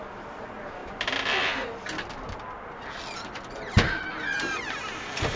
creaking door
Sound of a screen door closing.